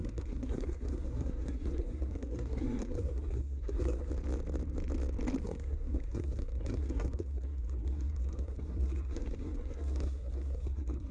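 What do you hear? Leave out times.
Steady wind rumble on the microphone of a camera riding on an electric mountain bike, with tyres crunching over a gravel track and small rattles and clicks from the bike throughout.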